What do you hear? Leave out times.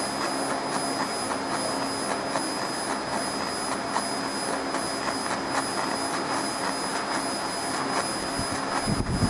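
CO2 laser marking machine running while it engraves a wood sheet: a steady rushing noise with two thin high tones held throughout.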